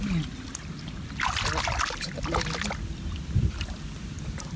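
Hands splashing and scooping through shallow muddy water, with a cluster of splashes about one and a half seconds in, over a steady low rumble.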